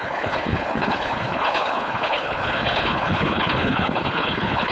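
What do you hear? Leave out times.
Kanto Railway diesel railcar KiHa 2402 running along the track and drawing away, a steady rumble with irregular sharp clicks of its wheels on the rails.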